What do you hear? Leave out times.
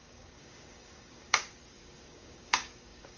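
Four sharp clicks from the Sieg X2D mini mill's speed-control knob switch being worked by hand.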